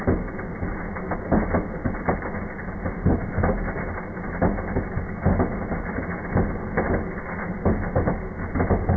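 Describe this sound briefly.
Firework fountain burning, with dense, irregular crackling of spraying sparks that keeps up throughout.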